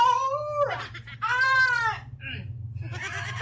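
A voice singing high, long-held notes. The first is held for about a second with a slight waver. The second, shorter one swells up and falls back in pitch.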